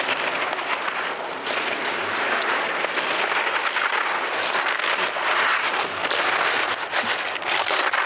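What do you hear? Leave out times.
Giant slalom skis carving turns on hard, icy snow: the edges make a continuous scraping hiss that swells and fades with each turn, broken by many short crackles as they chatter over the ice.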